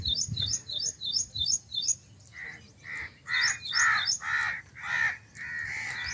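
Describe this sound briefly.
Crows cawing in repeated harsh calls, with bouts of very rapid, high-pitched chirping from a smaller bird in between.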